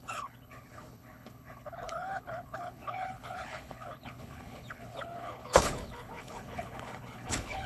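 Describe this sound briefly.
A flock of chickens clucking, with scattered short calls.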